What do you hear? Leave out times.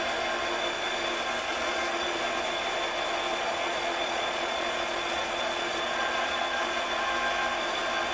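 Grizzly mini lathe running steadily with an even motor whine, spinning a brass ring while sandpaper is held against it, rubbing as it polishes the ring's surface.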